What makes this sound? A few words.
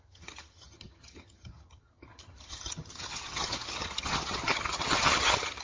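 food wrapper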